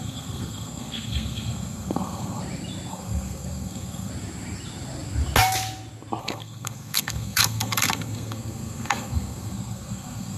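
A single shot from a silenced, regulated PCP air rifle about halfway through, with a short ringing tone after it. A few sharp clicks follow over the next few seconds.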